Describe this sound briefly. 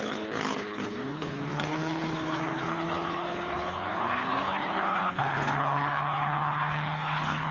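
Two modified cars accelerating hard in turn. First a Porsche 911 Turbo's twin-turbo flat-six pulls away, its revs climbing and dropping through gear changes.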